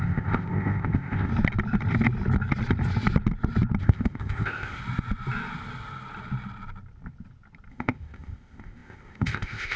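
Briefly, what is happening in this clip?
DN iceboat's steel runners rumbling and humming over the ice at speed, with wind.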